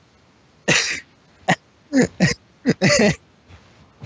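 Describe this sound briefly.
A person coughing and clearing their throat in a string of short, sharp bursts.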